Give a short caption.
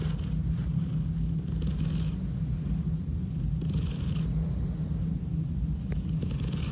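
Blue point British Shorthair cat purring steadily, close to the microphone.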